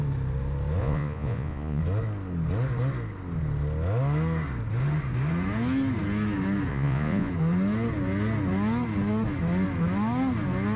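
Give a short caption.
Ski-Doo snowmobile engine revving up and down constantly as the rider works the throttle through deep powder.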